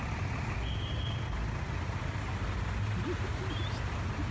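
Motor vehicles driving through floodwater on a street: steady engine noise with the rush and splash of water. Faint voices about three seconds in.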